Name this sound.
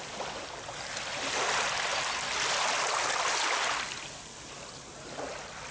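waves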